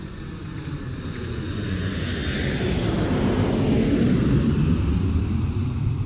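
Jet aircraft flying past: a rushing engine noise that swells to its loudest about three and a half seconds in, falling in pitch as it passes, then fades away.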